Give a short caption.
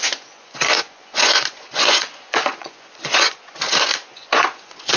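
Kitchen knife mincing an onion on a cutting board.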